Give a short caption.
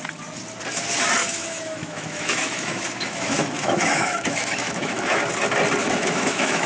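Hydraram HFP-20V fixed hydraulic pulverizer on an excavator crushing reinforced-concrete rubble: a dense, continuous run of cracks and knocks from breaking concrete, with a wavering mechanical whine underneath.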